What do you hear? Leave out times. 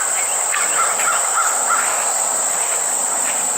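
Steady high-pitched insect chorus, with scattered bird calls over it.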